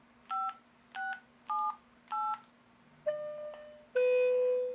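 Four short DTMF keypad tones, evenly spaced about half a second apart, keyed into a handheld radio as a remote command to a repeater controller to force a date announcement. Then two longer beeps, the second lower in pitch and louder.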